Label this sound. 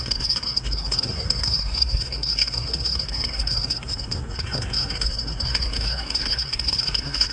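insects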